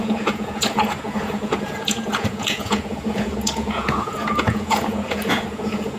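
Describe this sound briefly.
A person chewing fiddlehead fern salad and rice with open-mouthed smacking: a run of sharp, wet clicks and smacks, over a steady low hum.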